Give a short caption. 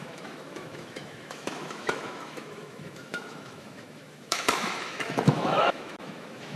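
Badminton rally.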